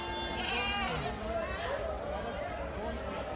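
Young goats bleating, with a curving call about half a second in, over the steady voices and chatter of a crowd.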